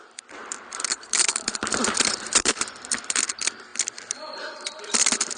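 Basketball game play heard through a body-worn mic: dense rustling, clicks and knocks from the player's clothing, footsteps and the ball on a hardwood gym floor, with a short squeak about four seconds in.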